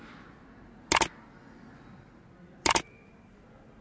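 Two camera-shutter clicks, each a quick double click, about a second and about three seconds in, over a faint steady background.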